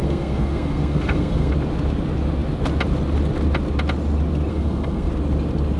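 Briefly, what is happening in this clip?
Toyota Land Cruiser FZJ80 heard from inside the cabin while driving: a steady low drone of engine and tyres on a wet road.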